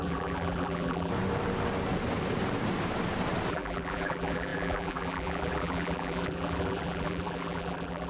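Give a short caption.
A loud, steady rushing noise with no clear pitch, like surf or wind.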